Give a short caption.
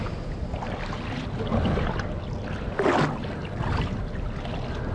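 Seawater sloshing and splashing against the side of a boat.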